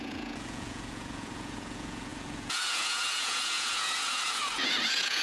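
Snow Dog tracked snow machine's small engine running steadily as it tows a sled over lake ice. About two and a half seconds in it cuts to a power ice auger drilling into the ice with a steady high whine, which changes about two seconds later.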